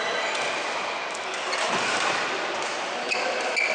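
Badminton racket strings striking a shuttlecock during a rally: sharp, ringing hits, two of them about half a second apart near the end, over the steady background noise of the sports hall.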